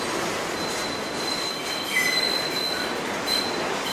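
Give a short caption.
New York City Subway train pulling out of a tight-radius loop station: a rumbling, rattling run that grows louder as it gathers speed.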